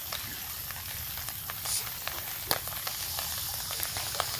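Small metal clicks and taps from the folding pot-support arms of a compact canister backpacking stove being opened out by hand, with one sharp click near the end, over a faint steady hiss.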